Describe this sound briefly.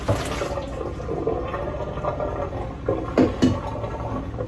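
Cooked pasta and its hot cooking water poured from the pot into a strainer in the sink.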